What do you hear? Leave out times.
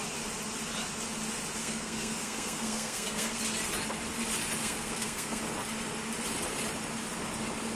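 Steady running noise of a moving vehicle heard from inside, a dense rush with a constant low hum underneath.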